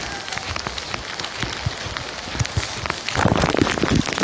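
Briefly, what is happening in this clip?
Steady rain, with many close, sharp raindrop taps.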